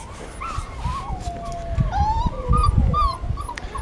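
Young Podenco puppy whimpering: a string of thin, high whines that slide up and down in pitch, one of them long and drawn out about halfway through, over low bumps of handling.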